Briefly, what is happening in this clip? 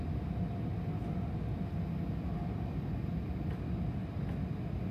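Airliner cabin noise during the descent: a steady, loud drone of the engines and airflow, with a faint steady whine above it.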